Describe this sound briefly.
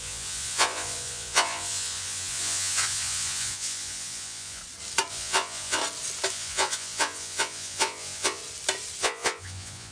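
Cauliflower rice and chopped onions sizzling on a steel flat-top griddle, with two metal spatulas scraping and clacking against the cooking surface in quick runs of strikes, some leaving a brief metallic ring.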